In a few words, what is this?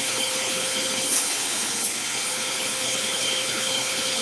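vacuum cleaner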